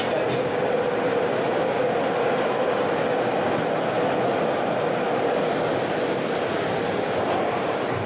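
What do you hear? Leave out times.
Bombardier T1 subway car running at speed through a tunnel, heard from inside the car.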